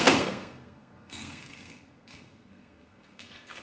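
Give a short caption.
Burroughs Class 1 adding machine's hand crank pulled to take the total.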